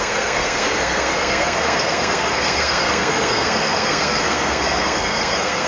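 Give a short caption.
Hong Kong double-decker electric tram, heard from its upper deck: a steady rumble of the tram mixed with street noise, with faint thin high squeals coming and going, the wheels on the street rails.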